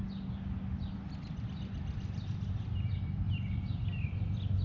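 Birds calling: a rapid, repeated series of short falling chirps over a steady low hum.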